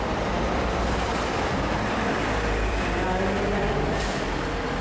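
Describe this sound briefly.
Steady low rumble of room noise with indistinct voices murmuring in the background.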